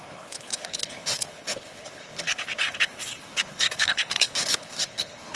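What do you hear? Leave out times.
The back of a snap-off utility knife blade scraped hard along a ferrocerium rod to strike sparks, heard as repeated short metallic scrapes in several quick bursts.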